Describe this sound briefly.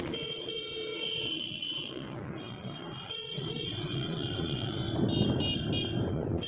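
Street traffic of scooters and motorbikes, with vehicle horns honking several times.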